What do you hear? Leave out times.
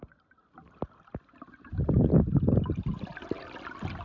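Seawater heard through a camera held underwater: muffled sloshing and gurgling that comes in irregular surges, with scattered sharp clicks.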